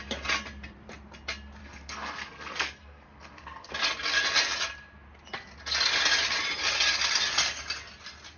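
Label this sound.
engine hoist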